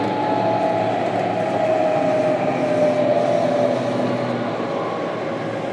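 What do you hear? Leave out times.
Running sound inside a JR Kyushu 305 series electric train's motor car: wheel and track rumble with the traction motors' whine, which falls steadily in pitch and grows quieter as the train slows.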